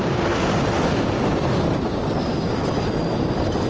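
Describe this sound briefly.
Steady running noise of a bus heard from inside the cabin: engine and tyre rumble on a wet road.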